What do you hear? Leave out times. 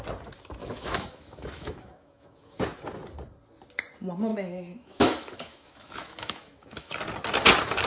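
Paper gift bag and tissue paper rustling and crinkling as they are handled and packed, in a run of irregular crackles.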